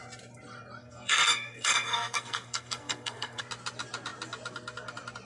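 Two sharp clanks of metal cookware, then a fast, even run of light rattling clicks that slowly fade away.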